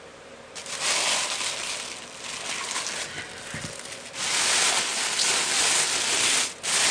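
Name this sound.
plastic bag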